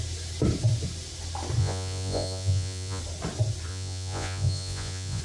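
Dishwasher control panel giving three faint short high beeps, about two and a half seconds apart, as the hot cycle is set. Under them run a low steady hum and soft low thumps a little less than once a second.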